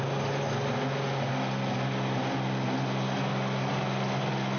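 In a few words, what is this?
diesel truck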